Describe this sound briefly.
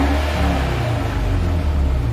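2015 Mercedes-Benz S550 Coupe's 4.7-litre twin-turbo V8 idling, heard at the exhaust tips.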